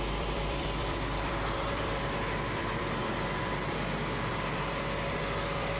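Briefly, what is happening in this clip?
The engine of a C6500 medium-duty flatbed tow truck idling steadily.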